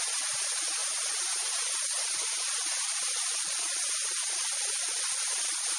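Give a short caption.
A narrow waterfall pouring down a rock face and splashing onto the rocks below.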